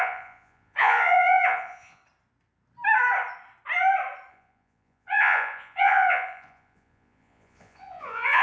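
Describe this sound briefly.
Bluetick Coonhound puppy barking in play at a cat: about sixteen short, pitched barks, mostly in quick pairs, with short pauses between them.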